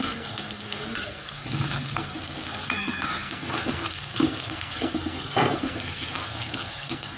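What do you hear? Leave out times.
Sliced onions sizzling in hot oil in a kadai as they are sautéed slowly, with a spatula stirring and scraping and frequent sharp taps against the metal pan.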